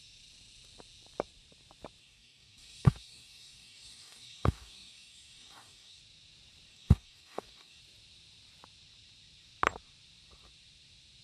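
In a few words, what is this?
stones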